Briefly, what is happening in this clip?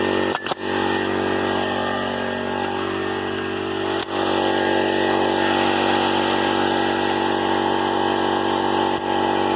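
Air compressor running with a steady drone, while a Bostitch pneumatic nailer fires nails into cedar slats.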